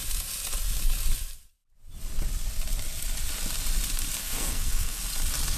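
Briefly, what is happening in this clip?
Tomahawk and filet mignon steaks sizzling on a charcoal grill over glowing coals, a steady hiss of searing meat with a few short sharp crackles.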